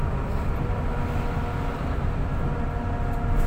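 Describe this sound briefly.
Engine and road noise inside a moving bus.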